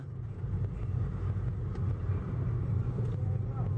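Steady low rumble of a car's engine and tyres on the road, heard from inside the car's cabin while driving.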